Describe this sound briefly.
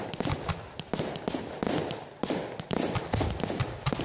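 Aerial fireworks going off in a continuous rapid barrage.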